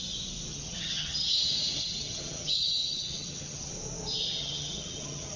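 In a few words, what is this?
chirping animals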